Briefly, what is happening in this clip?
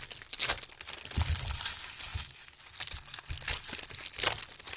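Foil wrappers of Bowman Chrome trading-card packs being torn open and crinkled by hand.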